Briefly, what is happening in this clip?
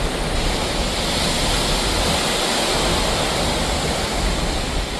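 Strong hurricane wind rushing and buffeting the microphone.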